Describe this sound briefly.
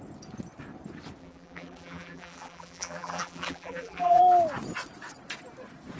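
Dogs playing and scuffling.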